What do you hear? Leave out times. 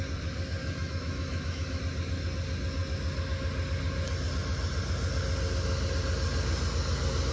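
Amtrak GE Genesis P42DC diesel locomotive pulling its train out of the station and passing close by: a deep, pulsing engine rumble that grows louder as it draws level. A few short bursts of hiss come over it.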